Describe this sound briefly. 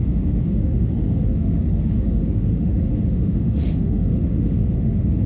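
Steady low rumble of engine and airflow noise heard inside the cabin of an Airbus A320 descending on approach, with a faint steady tone under it.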